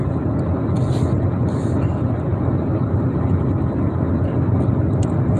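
Steady engine and road noise inside a Ford F-150 pickup's cab, cruising at highway speed.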